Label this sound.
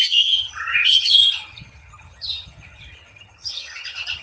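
songbird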